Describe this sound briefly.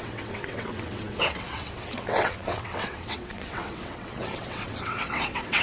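Two small dogs, a black pug and a tan-and-white dog, play-fighting.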